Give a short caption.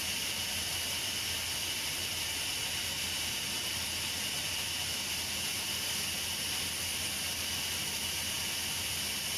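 Steam locomotive No. 850 standing with steam hissing steadily from a valve on top of its boiler, over a faint low hum.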